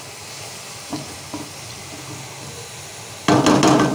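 Onion-tomato masala sizzling in a wok as it is stirred with a silicone spatula, a steady hiss with a few faint clicks. About three and a half seconds in, a short, much louder burst of noise lasts just over half a second.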